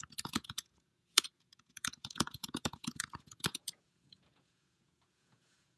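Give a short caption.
Typing on a computer keyboard.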